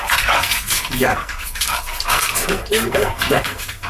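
A dog whining in short, repeated whimpers.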